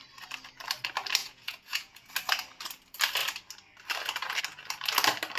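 Scissors snipping open a foil food pouch, then the foil crinkling as it is handled, in quick irregular crackles.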